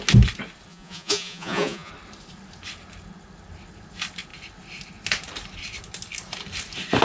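Plastic shrink-wrap on a wallpaper roll being picked at and scored with a craft knife: scattered small clicks and crinkles, a thump just after the start and a louder short noise about seven seconds in.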